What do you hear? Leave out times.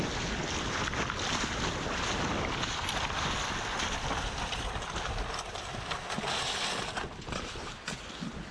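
Wind buffeting the camera's microphone in a steady, loud rumble, with shallow water lapping at the shore underneath.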